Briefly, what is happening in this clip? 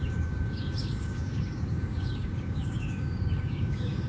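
House sparrows chirping in quick, repeated short notes over a steady low background rumble.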